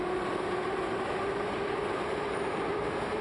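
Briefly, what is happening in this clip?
Metro train running through the station: a loud, steady rumble.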